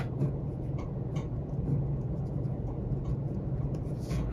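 Pen writing on paper: faint scratches and small ticks as a circle is drawn and divided into sections.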